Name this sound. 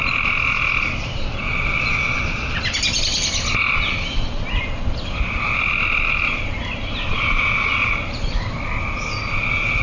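frog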